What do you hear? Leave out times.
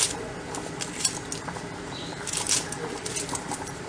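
Dry onion skin crackling and a plastic bag rustling as an onion is peeled by hand.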